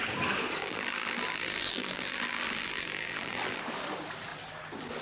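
Water sloshing and splashing in an indoor test tank, in uneven swells about once a second as the swimmer moves in the water.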